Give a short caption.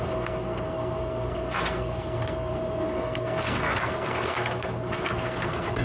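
A steady machine hum with one constant tone.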